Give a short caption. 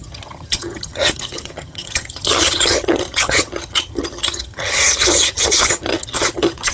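Close-miked eating of curried chicken leg pieces and rice by hand: chewing and biting, heard as irregular sharp mouth clicks and smacks.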